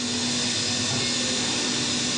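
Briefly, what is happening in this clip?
CNC milling machine cutting a metal mould under coolant mist: a steady machine hum with several tones, overlaid by the hiss of the mist spray.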